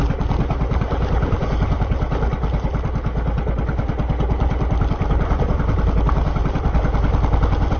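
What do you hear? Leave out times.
Small engine of a motorised outrigger fishing boat running steadily while the boat is under way, with a fast, even firing rhythm.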